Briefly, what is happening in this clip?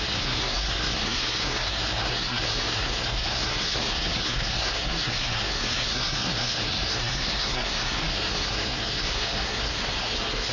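Heavy downpour drumming on the car's roof and windshield, heard from inside the cabin: a loud, steady hiss with a deep rumble beneath it.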